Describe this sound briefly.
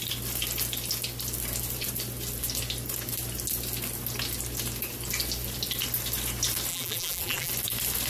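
Saltfish fritter batter frying in hot oil: a steady sizzle with a dense, irregular crackle of small pops.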